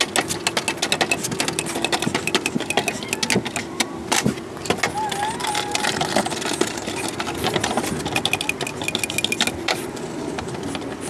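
Aluminium pipes being laid and pressed onto a corrugated iron sheet while a caulking gun is worked: a dense run of light clicks and knocks, with a few sharper knocks, over a faint steady hum.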